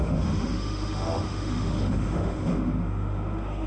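Flood coolant splashing over an aluminium workpiece inside the SYIL X5 CNC mill's enclosure, over the machine's steady hum. There is a single light click about two-thirds of the way through.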